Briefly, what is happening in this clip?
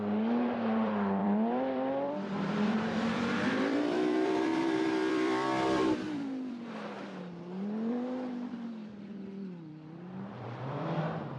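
Rally cars at full throttle on a stage, engines revving up and dropping back again and again through gear changes and corners.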